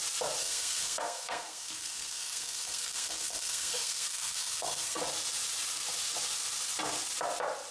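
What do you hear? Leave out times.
Tomatoes and onions sizzling in oil in a frying pan while a spatula stirs and crushes them, with irregular scrapes and taps of the spatula against the pan.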